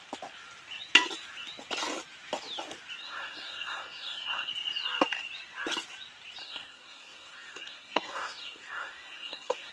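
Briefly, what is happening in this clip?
Birds calling.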